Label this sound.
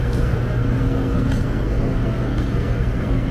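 machine hum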